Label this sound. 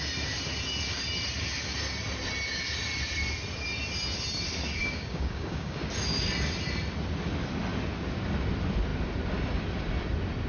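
freight train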